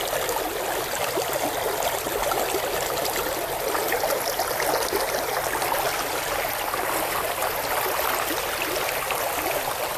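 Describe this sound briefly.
Shallow stream running over stones, a steady babble of rippling water.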